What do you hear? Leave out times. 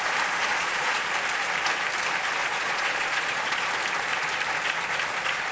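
Audience applauding, a dense, steady clapping that holds at full strength.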